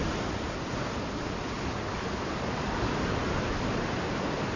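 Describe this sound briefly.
Sea surf breaking and washing over shoreline rocks: a continuous loud rush of water.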